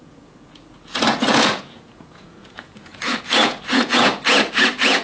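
Cordless drill boring a pilot hole through a PVC fitting into the workbench edge: one short run about a second in, then quick trigger pulses, about three a second, each with a motor whine that rises and falls.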